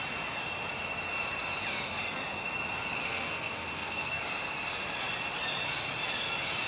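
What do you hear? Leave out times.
A steady, high-pitched insect drone with an unbroken, unvarying pitch. Faint short chirps come and go over it.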